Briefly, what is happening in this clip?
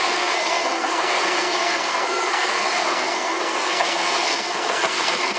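Virgin Trains passenger train running through the station without stopping.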